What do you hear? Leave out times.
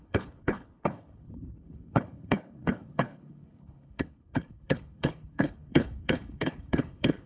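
Steel hammer driving a nail through a roof rake tile.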